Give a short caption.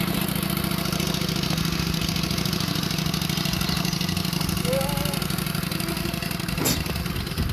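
2-inch-scale Burrell live-steam traction engine running along a road under load, towing a rider on a trolley: a rapid, steady exhaust beat with mechanical clatter from the engine and its wheels.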